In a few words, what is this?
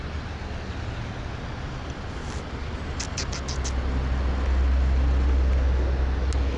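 background rumble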